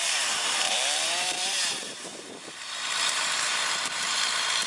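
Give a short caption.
Komatsu excavator's engine and hydraulics working hard while it pushes into and breaks trees, the pitch rising, holding and dropping again and again under load, with branches and wood cracking and scraping.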